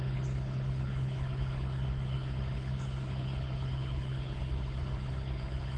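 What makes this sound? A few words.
boat motor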